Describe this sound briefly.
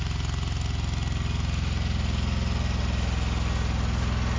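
John Deere 317 garden tractor's Kohler twin-cylinder engine running steadily while the tractor is driven, after a carburetor replacement got it running again.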